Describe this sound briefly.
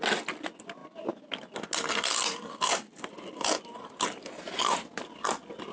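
Crispy kerupuk crackers being bitten and chewed close to the microphone.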